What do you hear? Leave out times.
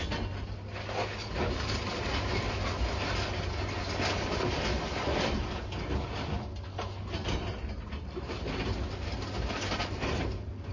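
Komatsu 200 hydraulic excavator's diesel engine running steadily under continual crunching and cracking of wooden house debris being broken up and moved.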